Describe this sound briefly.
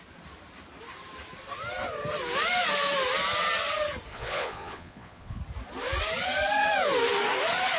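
FPV racing quadcopter's brushless motors and propellers whining, the pitch rising and falling over and over with the throttle, with gusts of wind and prop hiss at the loudest moments.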